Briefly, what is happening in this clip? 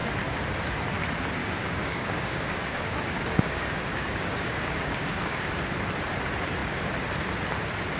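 Steady rain, an even unbroken hiss, with a couple of single sharp taps.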